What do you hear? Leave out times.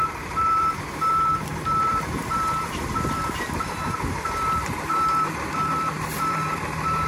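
Tractor-trailer backup alarm beeping at a steady, regular pace on one pitch as the rig reverses, over the low running of the truck's engine.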